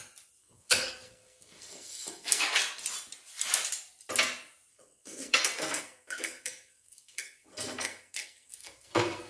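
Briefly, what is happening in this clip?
Irregular clinks, knocks and rattles of steel tools and sheet steel handled on a steel bench while locking pliers are clamped onto angle iron.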